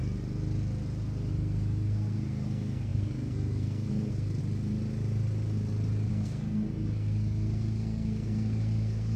burg/wupper, schlossbergstraße: friedhof - the city, the country & me: cemetery
gardener cutting gras
the city, the country & me: may 6, 2011
Solingen, Germany, 6 May 2011, ~12:00